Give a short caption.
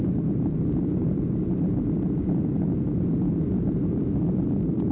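Steady low rumble of an airliner cabin in flight, the engine and airflow noise heard through the fuselage.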